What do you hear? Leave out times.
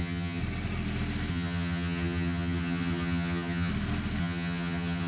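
Holden 161 straight-six engine idling steadily.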